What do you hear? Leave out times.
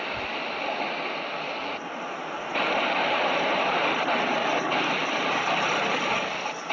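Jet engines of a twin-engine widebody airliner at takeoff power on its takeoff roll: a loud, steady rushing sound.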